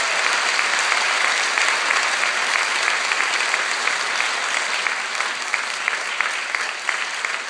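Audience applauding steadily, easing off a little toward the end.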